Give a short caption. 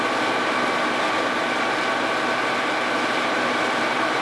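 New Holland TX65 combine harvester running steadily at working speed while unloading barley through its auger into a trailer: a constant mechanical drone with several steady, high whining tones.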